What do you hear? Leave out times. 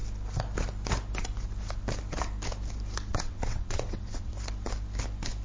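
A deck of tarot cards being shuffled by hand.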